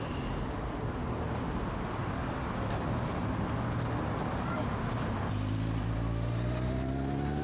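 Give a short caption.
Crowd of people on a city street, voices mixed with the steady noise of car traffic.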